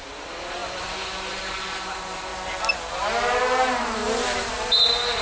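A passing motor vehicle's engine, rising in pitch and loudness about three seconds in and then easing off. Near the end, two short, shrill referee's whistle blasts signal the second-half kick-off.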